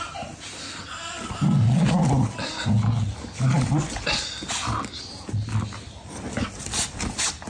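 Cocker spaniel puppy growling in play in short, low bursts, the loudest about two seconds in, with a few scuffs and clicks as it wrestles a big plush ball.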